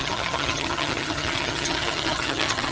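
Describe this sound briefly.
Steady splashing of liquid being poured, as drinks are filled at a juice stall.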